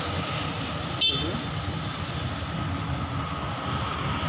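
Street traffic noise from scooters and motorcycles on the road, a steady rumble, with one short sharp sound about a second in.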